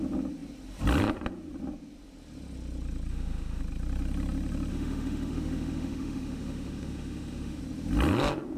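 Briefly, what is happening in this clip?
Porsche 981 Cayman S 3.4-litre flat-six running through a Soul Performance valved cutback exhaust, heard at the tailpipes.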